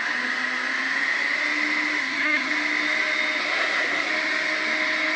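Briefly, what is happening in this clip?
90 mm electric ducted fan of a J-35 Draken scale jet model running up on a stand.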